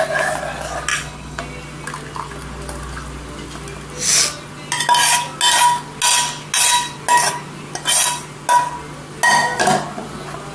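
Palm-jaggery syrup poured from a metal saucepan into a strainer at the start, then a metal spoon scraping and clinking against the inside of the saucepan about a dozen times, roughly twice a second, to get the last of the syrup out.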